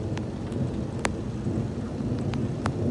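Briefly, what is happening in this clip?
Thunder rumbling low and steadily, with a few scattered sharp ticks.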